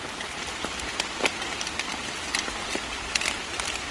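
Light rain falling: a steady soft hiss with scattered drops ticking irregularly.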